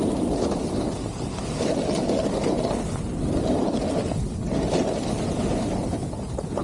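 Wind rushing over the microphone of a camera carried by a skier on the move, with the hiss and scrape of skis on snow. The noise swells and fades every second or so.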